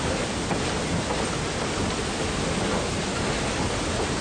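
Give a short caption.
Steady rushing noise of wind on the microphone aboard a moving train.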